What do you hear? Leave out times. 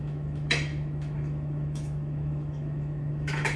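Spoon and fork clinking against a plate while eating, a few separate clinks.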